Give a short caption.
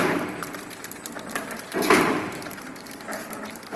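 Fondant extruder-cutter packing machine running at a steady cycle.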